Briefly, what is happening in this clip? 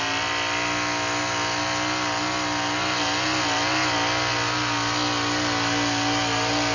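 Small-block Ford V8 of a 1970s Ford 4x4 super stock pulling truck at full throttle, dragging a weight-transfer sled.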